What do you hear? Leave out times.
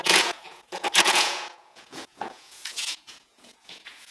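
Rapid knocks, taps and clatter of flat-pack particleboard cabinet panels and their metal fittings being handled and fitted together on a hard floor, in dense clusters of sharp hits.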